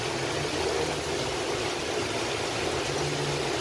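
Heavy rain pouring down steadily, an even, unbroken hiss.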